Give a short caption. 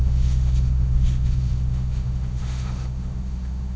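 A steady low mechanical hum made of several low tones, with a few short clicks and scrapes as a small fish is handled and unhooked with pliers.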